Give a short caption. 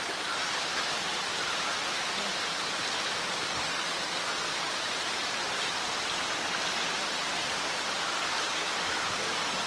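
Steady rushing sound of running water, unchanging throughout.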